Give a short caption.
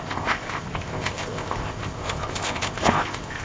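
Scattered small clicks, knocks and rattles of hard plastic trim and metal as the radio unit and its fascia are handled and worked loose from the dashboard.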